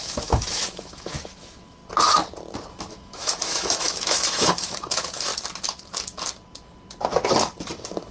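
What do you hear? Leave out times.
A cardboard trading-card hobby box being opened and its foil-wrapped card packs handled, crinkling and rustling in irregular bursts with sharp clicks between.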